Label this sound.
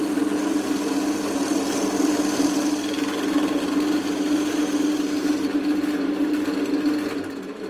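wood lathe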